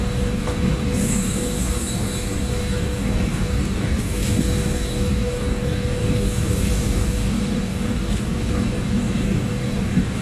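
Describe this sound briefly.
Passenger train running on the track: a steady low rumble of coach wheels with a constant hum.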